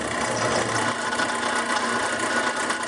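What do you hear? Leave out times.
Drill press running steadily while a countersink bit chamfers the drilled holes in a quarter-inch steel plate held in a machine vise.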